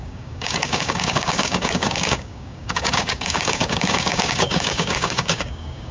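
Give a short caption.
1925 Remington Model 2 portable typewriter being typed on.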